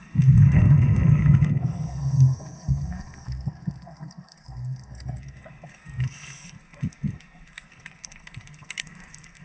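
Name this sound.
scuba regulator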